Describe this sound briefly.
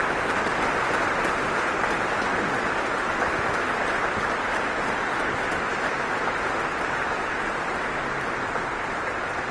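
Audience applauding.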